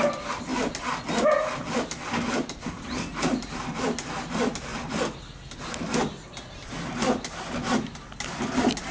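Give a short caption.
Handsaw cutting through a wooden board with a steady run of back-and-forth strokes.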